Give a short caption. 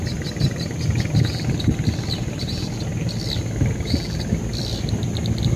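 Outdoor riverside ambience: wind rumbling and buffeting on the microphone under a rapid, high chirping of insects or birds.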